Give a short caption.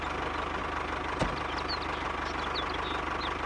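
A machine running steadily with a low hum, with short high chirps over it.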